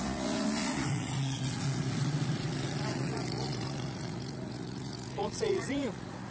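A car engine pulling hard at high revs, dropping in pitch once about half a second in as it shifts up, then holding a steady note that slowly fades as the car moves away.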